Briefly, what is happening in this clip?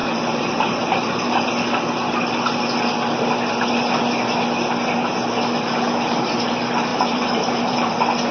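Aquarium water circulation: water running and trickling steadily through the filtration and a hang-on breeder box, with a steady low hum underneath.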